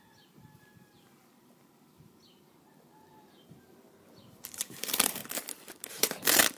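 Packaging rustling, crinkling and tearing loudly in irregular bursts from about four and a half seconds in, as a cylinder-kit box is handled and opened. Faint short chirps come before it.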